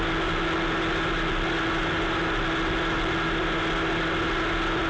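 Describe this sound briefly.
Kid Kart's small two-stroke engine running at a steady, nearly unchanging pitch, very loud on the kart-mounted microphone.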